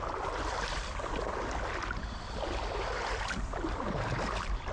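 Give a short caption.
Shallow river water flowing and lapping close by, with irregular small splashes, over a steady low wind rumble on the microphone.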